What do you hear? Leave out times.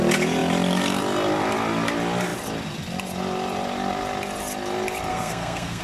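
A motor vehicle's engine running.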